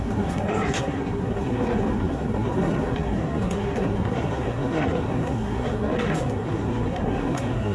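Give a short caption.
Airport baggage carousel running: a steady rumble from the moving conveyor.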